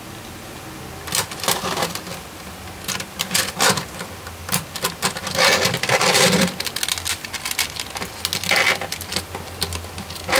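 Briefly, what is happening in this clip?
Plastic Lego Technic parts being handled and fitted together.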